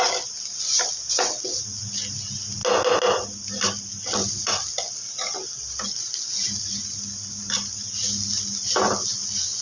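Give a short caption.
Paneer bhurji (crumbled paneer with onions and spices) sizzling in a steel frying pan while a spoon stirs it, with frequent clicks and scrapes of the spoon against the pan.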